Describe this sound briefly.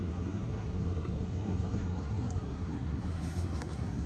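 Footsteps and light crunching on cleared forest ground.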